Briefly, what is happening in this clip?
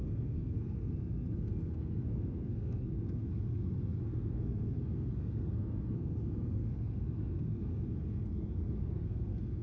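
Cabin noise of a Boeing 737-800 on final approach: a steady, loud low rumble of airflow and engines heard from a window seat over the wing.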